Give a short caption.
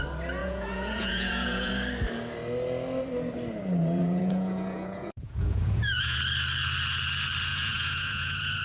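Car engine revving up and down.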